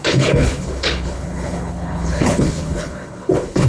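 Handling noise: about half a dozen soft knocks and bumps, unevenly spaced, as things are picked up and moved about at floor level, over a low hum in the first half.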